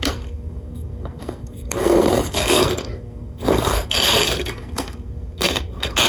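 Small electric motor of a Tri-Ang Davy Crockett model locomotive starting in short, uneven spurts as it is nudged along the track, with scrapes and clicks from its wheels on the rails; in the last second it runs steadily.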